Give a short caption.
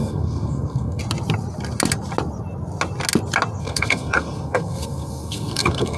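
Metal hand tools clinking and clattering in scattered bursts of sharp clicks: a socket and ratchet being picked up, handled and fitted.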